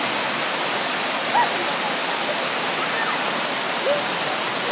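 Steady rushing of river water. Faint distant voices break through briefly about one and a half and four seconds in.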